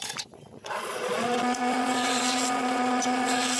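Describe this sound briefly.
Small wooden offcuts clattering and knocking as they are handled and stacked on a machine's steel table.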